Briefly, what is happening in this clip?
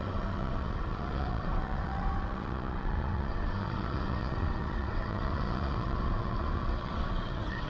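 Sodi rental go-kart engine running at racing speed, its pitch slowly rising and falling with the revs, against a heavy low wind rumble on the onboard camera's microphone.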